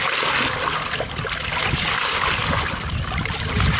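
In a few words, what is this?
water splashing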